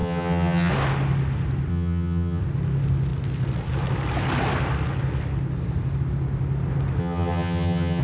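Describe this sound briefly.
Small sea waves washing onto a pebble shore.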